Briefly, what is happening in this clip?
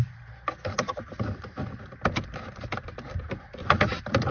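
Red plastic trim removal tool prying and scraping at the dashboard trim panel under an Audi A6 C7's instrument cluster: irregular plastic clicks and knocks throughout.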